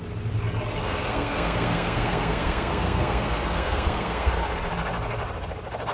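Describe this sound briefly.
Automatic car wash heard from inside the car: water spray hissing against the body and windows over a low machinery rumble.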